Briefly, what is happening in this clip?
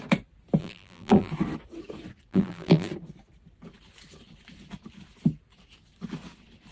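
A rigid cardboard gift box being handled.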